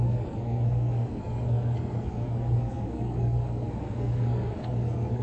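Flow wrapping machine running: a steady low hum with occasional brief dips.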